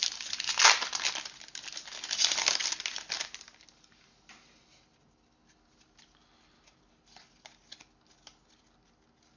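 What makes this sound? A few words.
booster pack wrapper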